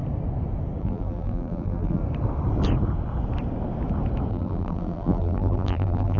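Steady low rumble of wind buffeting the microphone over the river, with a few short, sharp ticks about two and a half and six seconds in.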